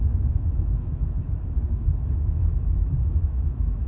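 A steady low rumble, with nothing else standing out above it.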